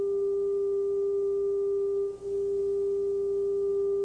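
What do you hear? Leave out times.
Television broadcast test tone sounding with a station test pattern.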